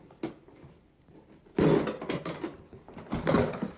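Cardboard gift box being torn open by hand: a sudden loud rip about two seconds in, then a second stretch of tearing and rustling near the end.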